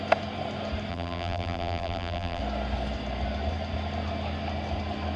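Steady low mechanical hum of running machinery, with one sharp click about a third of a second in.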